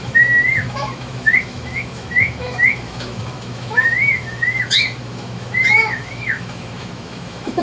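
Cockatiel whistling: a run of short, evenly spaced whistled notes, then longer warbling phrases, with one sharp high chirp about four and a half seconds in.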